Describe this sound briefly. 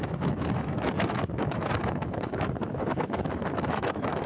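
Wind rushing and buffeting the microphone of a camera carried on a moving vehicle, crackling throughout, with road and vehicle noise underneath.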